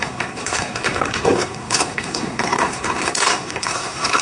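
MRE pound cake pouch of stiff foil-laminate being torn open and handled, crinkling with an irregular run of sharp crackles and clicks.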